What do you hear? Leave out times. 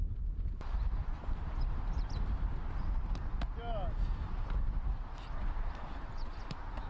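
Wind buffeting the microphone with a steady low rumble, over quick footfalls on grass from footwork drills.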